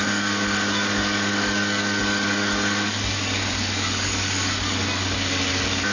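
Palmgren belt grinder running with a steady motor hum. About three seconds in, a steel axe head is pressed against the belt and the hum gives way to a rougher grinding noise for about three seconds, then the plain hum returns.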